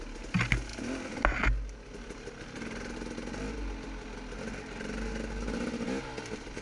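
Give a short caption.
Dirt bike engine running and revving as the bike is ridden over a rough, leaf-covered woods trail.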